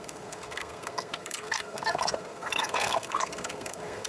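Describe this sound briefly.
Hand woodworking on a board's edge: a chisel scraping and paring the wood in short strokes.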